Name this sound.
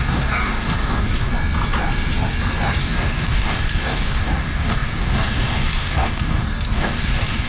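steam locomotive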